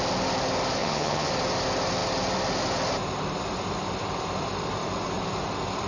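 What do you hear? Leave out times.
Small gasoline engine of a portable firefighting ventilation fan running steadily at speed, with the blower's rush of air.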